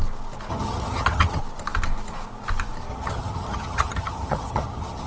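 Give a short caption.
Computer keyboard and mouse being worked, a scatter of irregular short key taps and clicks.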